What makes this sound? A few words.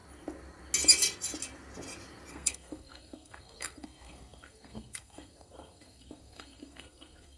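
fork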